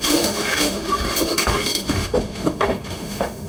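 Wooden spoon stirring milk in an enamel saucepan, with soft scraping and a few light knocks of the spoon against the pot.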